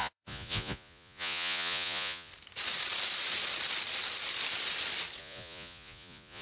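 Clear plastic packing film crinkling and rustling in two long, loud bouts starting about one and a half seconds in, then quieter scattered rustles toward the end.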